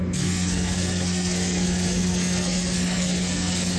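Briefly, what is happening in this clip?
Airless putty sprayer gun hissing as it sprays putty onto a wall.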